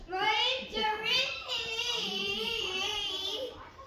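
A young girl singing in a high voice, the pitch bending through a short phrase and then holding a long wavering note in the second half.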